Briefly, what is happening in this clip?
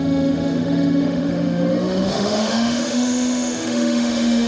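Diesel engine of a Pro Stock pulling tractor held at steady revs.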